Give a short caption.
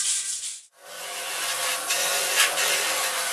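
A steel knife blade being rubbed back and forth on sandpaper by hand.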